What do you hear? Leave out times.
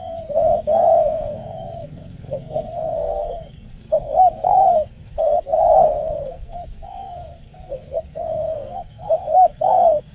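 Spotted dove cooing.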